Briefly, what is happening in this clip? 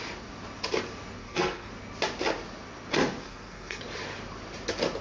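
Pizza being chopped into slices with a long knife, the blade knocking against the pizza tray with each cut: a string of about ten sharp, irregular knocks.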